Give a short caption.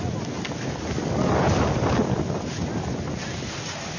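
Cyclone-force wind with driven rain, a loud rushing that swells in gusts a few times and buffets the microphone.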